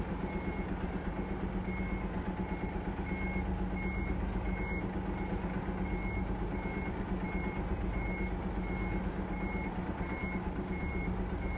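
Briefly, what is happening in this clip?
Hino Profia semi-trailer truck reversing: its diesel engine runs steadily under the repeated beeping of the reversing alarm.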